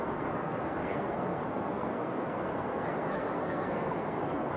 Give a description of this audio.
Early morning winter atmosphere on Karol's bridge: distant birds and blended noise. Recorded with Soundman OKM on ZoomH2n